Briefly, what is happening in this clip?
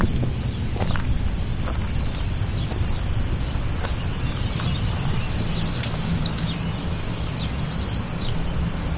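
Summer forest insect chorus: a steady high-pitched trill that holds unbroken throughout, over a low rumble, with scattered faint clicks.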